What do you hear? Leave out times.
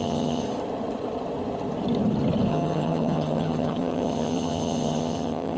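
A scuba diver breathing through a regulator underwater: a short high hiss on each inhale alternating with a bubbly rush of exhaled air, about four slow breaths.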